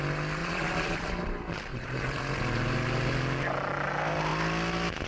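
Aston Martin V8 Vantage's 4.0-litre twin-turbo V8, AMG-built and given an Aston growl, running under throttle as heard from inside the cabin; the note climbs a little in pitch and lets off about five seconds in. A short laugh from the driver comes about four seconds in.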